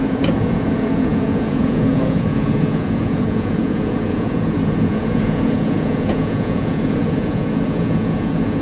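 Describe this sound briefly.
A steady mechanical hum fills the room without a break, with a few light clicks and taps over it.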